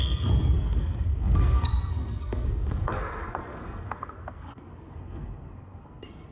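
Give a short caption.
Badminton singles rally: sharp racket strikes on the shuttlecock and footfalls on the wooden court floor, with short shoe squeaks.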